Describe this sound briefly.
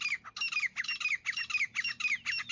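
A pair of grey francolins calling.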